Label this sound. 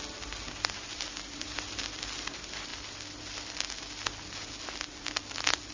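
vinyl record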